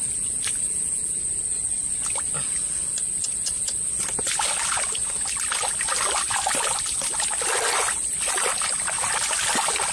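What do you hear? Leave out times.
Hands splashing and sloshing through shallow muddy water, groping for fish, with irregular splashes and trickles of dripping water.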